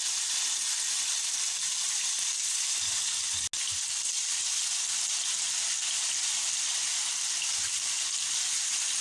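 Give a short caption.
Masala-coated fish slices sizzling steadily in hot oil in a frying pan as they are laid in one by one.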